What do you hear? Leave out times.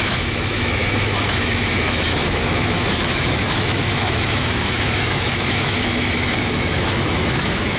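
Passenger coaches rolling over a railway turnout, their wheels clicking irregularly as they cross the switch points and rail joints.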